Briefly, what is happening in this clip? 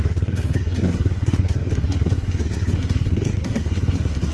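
Enduro dirt bike engine running steadily as the bike is ridden, with a fast, even firing rhythm.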